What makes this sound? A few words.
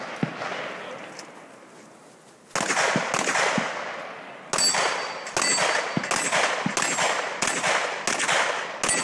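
gunshot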